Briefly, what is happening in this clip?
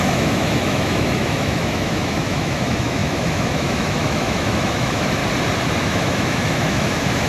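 Heavy ocean surf breaking and washing up the shore, a steady unbroken wash of whitewater noise.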